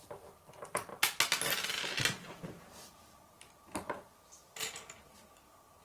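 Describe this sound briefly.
K'nex plastic rods and connectors clicking and clattering as they are handled and snapped together.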